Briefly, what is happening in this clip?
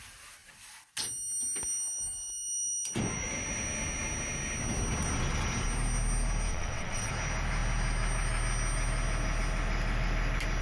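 M1090 LMTV dump truck's diesel engine running with the dump hoist's hydraulic pump engaged to raise the bed.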